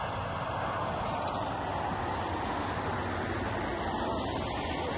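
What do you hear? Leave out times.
Steady outdoor roadside noise: a dense rumble and hiss that holds level throughout, with no distinct tones or separate events.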